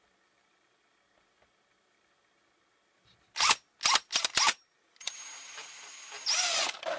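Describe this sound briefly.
Electric drill with a 9/64-inch bit boring a small hole in the plastic shell of a VHS cassette.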